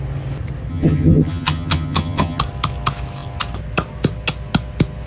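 A pestle pounding coarse rock salt, red chilies and garlic in a mortar. It gives a heavy crunching thump about half a second in, then steady sharp knocks about four times a second.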